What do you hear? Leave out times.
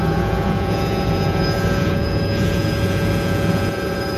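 Helicopter turbine and rotor running steadily in flight, heard from inside the cabin, with a constant high whine over a deep drone.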